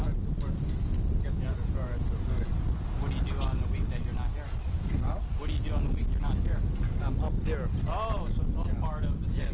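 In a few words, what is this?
wind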